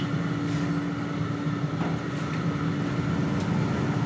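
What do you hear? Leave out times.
Batter fritters deep-frying in a large iron kadai of hot oil: a steady sizzle over a constant low drone, with a few brief clicks.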